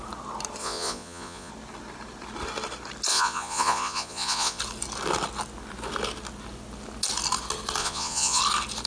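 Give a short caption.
A person biting into ice and chewing it close to the microphone.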